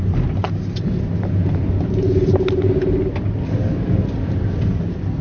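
Steady low rumble of a Toyota Vios running, heard from inside the cabin, with a few faint clicks and a brief faint hum about halfway through.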